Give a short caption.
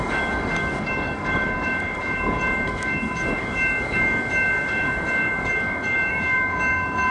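Railroad grade-crossing warning bells ringing continuously, several steady tones layered together over a low background rumble.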